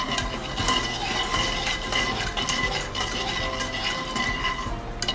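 Small metal wire whisk stirring sugar syrup in a stone-coated saucepan, with irregular light clicks and scrapes against the pan's sides and bottom as the sugar dissolves.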